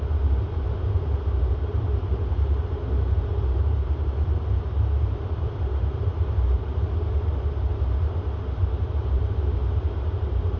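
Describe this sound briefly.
Steady low drone of a DHC-8-Q400's Pratt & Whitney PW150A turboprop and propeller, heard inside the cabin as the airliner taxis at low power.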